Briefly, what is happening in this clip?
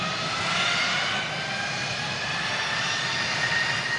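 Airbus A320-family airliner's twin jet engines spooling up to takeoff power.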